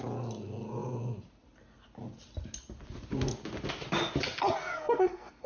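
A pet growling low for about a second. After a pause come a few knocks and then several short, wavering, higher-pitched cries near the end.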